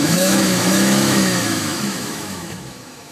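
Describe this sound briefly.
2010 Cadillac CTS Wagon's 3.6-litre DOHC V6 revved in Park.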